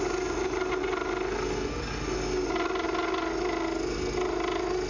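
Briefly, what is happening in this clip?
Small benchtop lathe running while a hand turning chisel cuts a spinning cast acrylic resin blank.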